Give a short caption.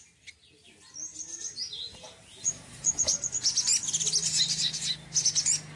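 A sunbird singing: repeated bursts of high, rapid twittering trills with short pauses between phrases.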